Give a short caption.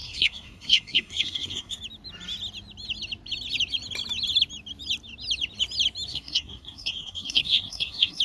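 A flock of young domestic chicks peeping without pause, many short, high cheeps overlapping, with a couple of brief knocks.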